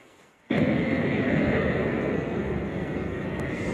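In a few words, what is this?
wind noise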